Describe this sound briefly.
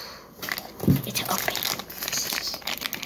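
Thin plastic toy packet crinkling and tearing as it is handled and opened, in a run of crackles.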